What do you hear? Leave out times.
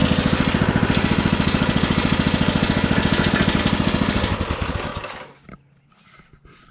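Baja Warrior mini bike's small single-cylinder engine running through a loud, raspy exhaust that sounds like a lawnmower.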